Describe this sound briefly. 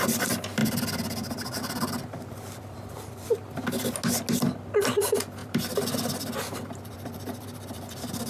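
Dry scratching and rubbing of yellow colouring being shaded back and forth over paper, in quick runs of strokes with short pauses.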